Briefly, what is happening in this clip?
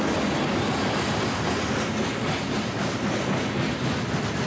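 Union Pacific diesel locomotives passing close by, their engines droning steadily.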